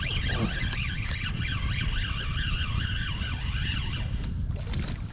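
Spinning reel cranked steadily while reeling in a hooked fish, its gears giving a warbling whine that rises and falls with the cranking and stops about four seconds in. Wind rumbles on the microphone underneath.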